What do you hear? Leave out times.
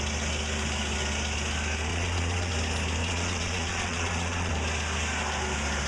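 Antique circular sawmill running, its power unit running steadily with the big blade spinning and not yet in the wood.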